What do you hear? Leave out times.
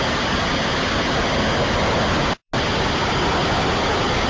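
Blue Origin Goddard test rocket's engine firing from ignition through its vertical takeoff and landing.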